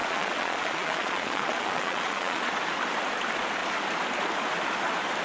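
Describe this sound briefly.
Heavy rain hissing, swelling and easing.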